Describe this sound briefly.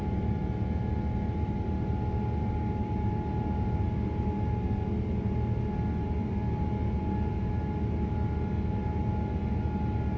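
GE90-115B turbofan of a Boeing 777-300ER heard from the cabin during the climb after takeoff.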